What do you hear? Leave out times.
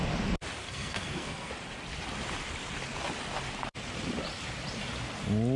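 Steady hiss of waves and wind on the shore, with a few light clicks of chopsticks and utensils against a metal cooking pot and mess tin.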